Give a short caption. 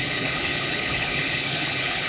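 Baldwin Ten-Wheel (4-6-0) steam locomotive standing in steam: a steady hiss with a few faint steady tones.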